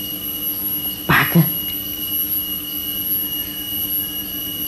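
A faint steady high-pitched whine, with a brief low vocal sound from a person about one and a half seconds in.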